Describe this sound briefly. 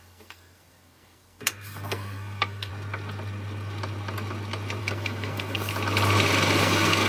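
Electric wood lathe switched on and running with a steady hum.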